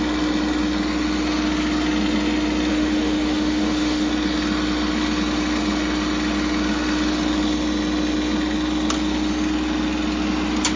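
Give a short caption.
The Kubota diesel engine of a Bobcat 418 mini excavator running at a steady speed with an even drone.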